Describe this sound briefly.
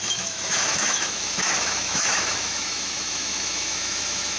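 Tractor engine running steadily while driving a hydraulic log-loader crane, its pitch wavering up and down as the crane slews and lifts.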